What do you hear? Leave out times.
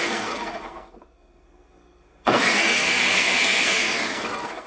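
Ninja Smart Screen Duo blender (1400-watt motor base) running its automatic Smoothie program on a pitcher of fruit, kale and frozen mango.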